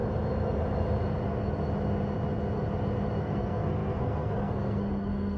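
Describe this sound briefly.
EMD diesel locomotives, a GP39M and a GP38-2, running steadily.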